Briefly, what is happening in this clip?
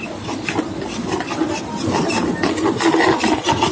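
Hard plastic wheels of a child's ride-on swing car rolling and scraping over rough concrete, a continuous gritty sound made of many fine rapid clicks.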